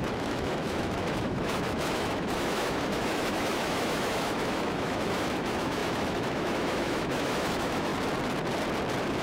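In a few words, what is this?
wind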